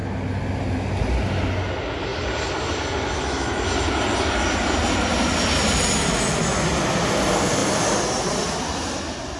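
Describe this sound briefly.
Jet airliners on landing approach flying low overhead, heard as jet engine noise with a sweeping whoosh as each passes.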